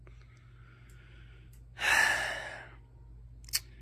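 A man's long sigh about two seconds in, a breathy exhale that fades over about a second. It follows a fainter breath, over a low steady hum, with a single short click near the end.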